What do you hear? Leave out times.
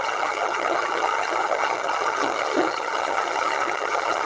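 Shallow river running over stones in a riffle: a steady rush of water with light gurgling.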